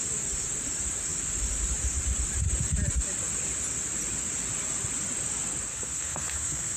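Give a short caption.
Crickets chirring as a steady, high-pitched insect chorus.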